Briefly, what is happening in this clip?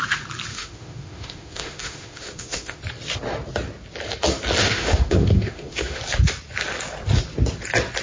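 Glossy slime being pressed, folded and pulled apart by hand, mixed with clay and foam beads, giving irregular sticky crackles, pops and tearing sounds.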